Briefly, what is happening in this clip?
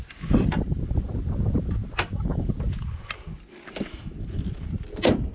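Motorhome bonnet being shut: a few knocks and clunks.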